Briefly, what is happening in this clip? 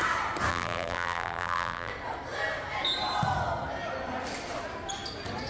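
A basketball bouncing on a hardwood gym floor, heard as several scattered thuds, under continual crowd voices and shouting in a large echoing gym.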